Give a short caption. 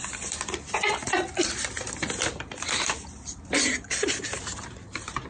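Paper crinkling and small clicks and taps as a folded paper package is opened by hand.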